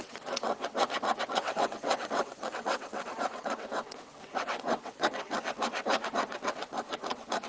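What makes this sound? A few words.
scratch-off ticket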